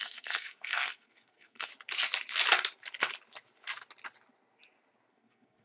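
A trading-card pack wrapper being torn open and crinkled by hand, in a run of irregular rustling bursts that dies away about three-quarters of the way through.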